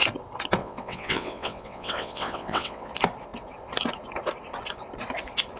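A person chewing and eating close to the microphone, with irregular wet mouth clicks and smacks, a few a second.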